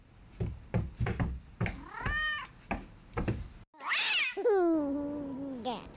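Short meows, with hands slapping against a wall in between. About four seconds in comes a long drawn-out call that drops in pitch and is then held.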